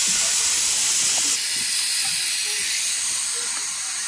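Steam locomotive standing at a platform with steam hissing steadily from it; the high hiss eases a little about one and a half seconds in.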